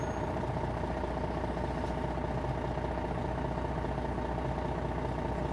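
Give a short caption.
MCI D4000 coach's Detroit Diesel Series 60 engine running steadily under way, heard aboard the bus.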